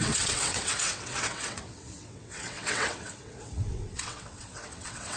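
Tissue paper rustling and crinkling faintly as hands set loose glittery hearts into a card box: a longer rustle at the start, then a few short ones.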